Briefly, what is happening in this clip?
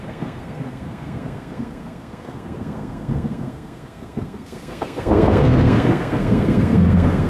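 Thunder from a thunderstorm.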